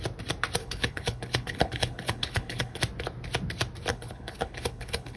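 A deck of oracle cards being shuffled by hand: a quick, even run of light card slaps, about seven a second.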